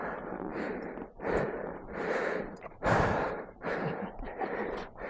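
A person breathing hard and fast, out of breath, with quick heavy breaths coming about once or twice a second.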